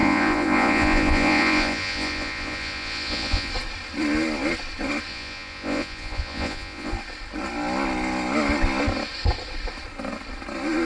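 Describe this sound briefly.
Small-bore two-stroke enduro motorcycle ridden hard on a rough trail, its revs rising and falling again and again, with short thumps from the bike hitting bumps.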